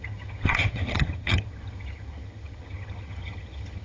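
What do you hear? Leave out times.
Water washing and splashing along a sea kayak's hull as it is paddled, with a few loud sudden thumps.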